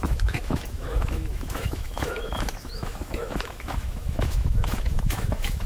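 Footsteps of people walking down a dry dirt trail: a run of irregular crunching steps, with a low rumble underneath.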